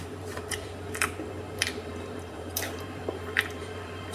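Close-up mouth sounds of someone eating ice cream off a spoon: a series of short wet smacks and clicks, about seven in all, over a faint steady hum.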